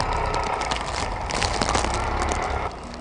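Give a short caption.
Strong blizzard wind blowing across the microphone.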